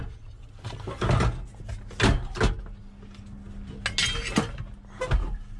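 Scattered knocks and clunks of parts being handled and pushed aside during hands-on work under a truck's dashboard, about half a dozen spread over several seconds, with a faint steady hum underneath from about two seconds in.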